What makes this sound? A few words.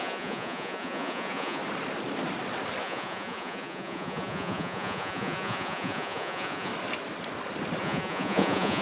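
ocean waves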